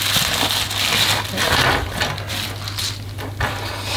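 Plastic bubble wrap crinkling and crackling as it is handled and unwrapped from small resin miniatures. The rustling is busiest in the first half, with a louder crackle about one and a half seconds in, then thins out.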